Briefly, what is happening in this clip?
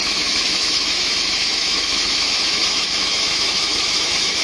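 Tractor engine running steadily under load as its front-mounted reaper cuts standing wheat.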